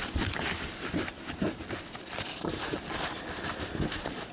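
Playing cards being gathered and handled by gloved hands: scattered light taps, flicks and rustles.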